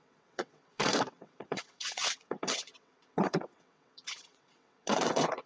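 Handling and rummaging sounds while a desk is searched for a small dropped diamond-painting drill: a series of short scrapes and rustles, with a sharp click about a second in.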